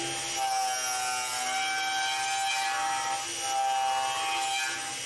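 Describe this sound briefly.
Laminate trimmer (a small router) running and cutting a hole through a foam wing part. Its motor whine is steady, with the cutting noise rising and falling as the bit works through the foam.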